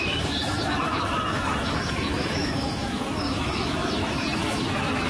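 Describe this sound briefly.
Small birds chirping and chickens clucking now and then over a steady low hum. A cat gnawing a cooked chicken bone adds a few faint crunches and clicks.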